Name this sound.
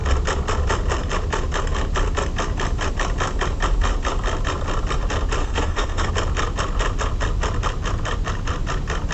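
clock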